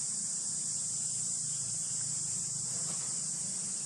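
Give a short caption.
Steady high-pitched drone of an insect chorus.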